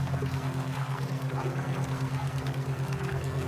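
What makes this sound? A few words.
running water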